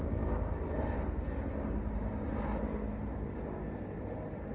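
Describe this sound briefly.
Agusta-Bell AB 212 helicopter, with twin turbines and a two-bladed main rotor, flying past overhead.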